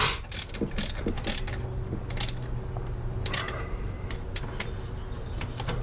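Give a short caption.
Ratchet wrench with a long socket extension clicking in irregular runs, along with light knocks of metal tools, as a bolt at the alternator is turned. A steady low hum runs underneath.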